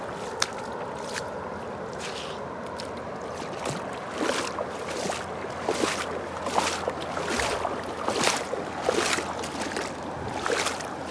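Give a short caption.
Water splashing and sloshing in repeated strokes over a steady wash of running water.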